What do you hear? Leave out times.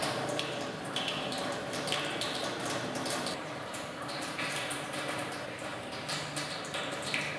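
Wet sucking and gurgling of a vampire drinking blood from a bite wound in the neck.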